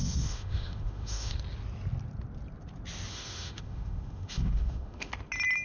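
Aerosol spray-paint can hissing in several short bursts against a wall. About four seconds in comes a dull thud, then a few sharp clicks with a brief metallic ring.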